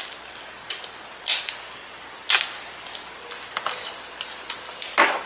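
Heat transfer vinyl being weeded by hand: a weeding tool picks at the cut vinyl and the waste is peeled off its carrier sheet on a cutting mat, making scattered sharp clicks and light crackles.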